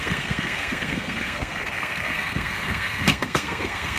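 Rail trolley rolling along the tracks: a steady running noise with rumble from wind on the microphone, and two sharp clicks close together near the end.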